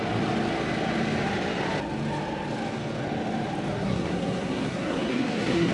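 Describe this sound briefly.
John Deere riding lawn mower's engine running steadily as the mower drives across the lawn.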